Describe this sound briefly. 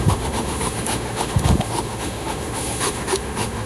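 Large male Cane Corso panting open-mouthed.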